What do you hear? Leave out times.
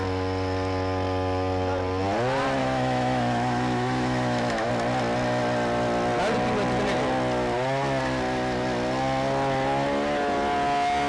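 Petrol backpack brush cutter running with a weeding head, churning soil and grass.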